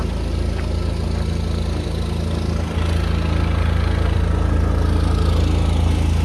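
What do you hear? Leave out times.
Generator engine running steadily at constant speed, a loud low hum.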